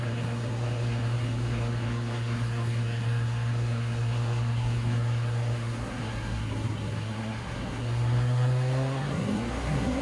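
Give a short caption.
Carbureted Chevrolet LT1 small-block V8 running on an engine dyno, heard through the dyno cell window.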